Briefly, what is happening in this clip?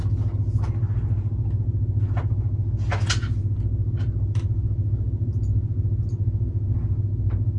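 A steady low mechanical hum.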